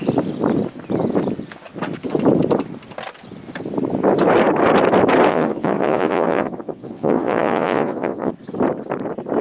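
Irregular knocks, clanks and rattles from the steel frame of a homemade rail dresine being shifted about on the track, with a dense stretch of noise about halfway through.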